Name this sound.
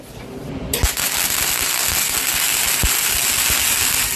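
plasma cutter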